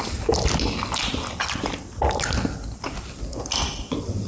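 Close-miked chewing: wet mouth smacks and small clicks at an irregular pace, with one sharper click a little before a forkful of Maggi noodles goes into the mouth near the end.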